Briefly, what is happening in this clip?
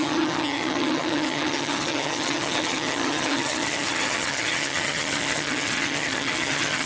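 CSX freight train rolling past.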